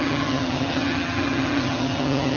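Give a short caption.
John Deere X570 lawn tractor engine running steadily at working speed, driving its front snowblower attachment, with the hiss of snow being churned and thrown swelling and fading.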